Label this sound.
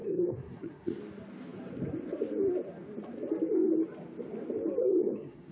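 pigeon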